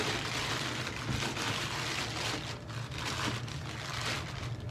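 Plastic clay bag crinkling and rustling as it is handled, dying away near the end, over a low steady hum.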